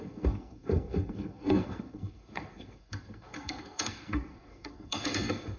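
Socket ratchet clicking in short runs, with metal clinks and knocks, as the bolts holding a ring gear onto a snowmobile clutch are tightened by hand.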